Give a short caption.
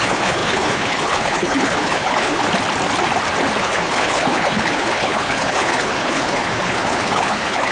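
Small, shallow creek running steadily over a stony riffle, an even babble of flowing water.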